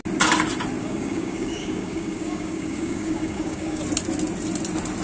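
Besan sev dough pressed from a brass hand press into hot oil in an iron kadhai, the oil sizzling and crackling in the last second or so, over a steady low rumble. A brief louder rush comes about half a second in.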